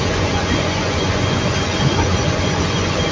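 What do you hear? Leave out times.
Steady rumble of a city bus heard from inside the passenger cabin, with a few faint steady tones over it.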